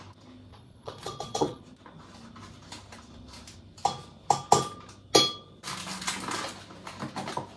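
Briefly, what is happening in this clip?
Kitchen utensils clicking and clinking: small knocks and handling noises.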